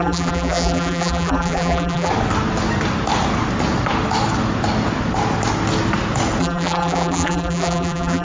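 A horse's hooves clopping on a paved path at a walk: a run of sharp, uneven hoof strikes, about two a second.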